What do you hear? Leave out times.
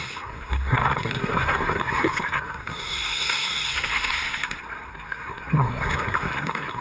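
Scuba breathing heard underwater: noisy surges of exhaled bubbles gurgling up from the regulator, several times, over a steady hiss.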